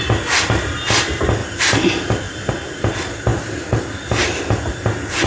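A folded cotton cloth pressed and dabbed around a jowar roti on a hot tawa, soft rhythmic patting and rubbing about three times a second, pressing the roti so it puffs up.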